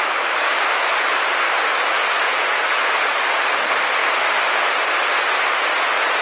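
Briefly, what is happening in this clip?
Water rushing down a three-tiered rocky waterfall: a loud, steady roar of white water that stays even throughout.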